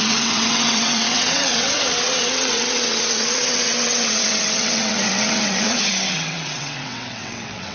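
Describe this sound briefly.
Pulling truck or tractor engine running loud at full throttle during a pull.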